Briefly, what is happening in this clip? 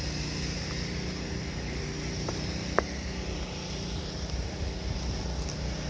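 Steady low mechanical hum of outdoor background noise, typical of distant road traffic.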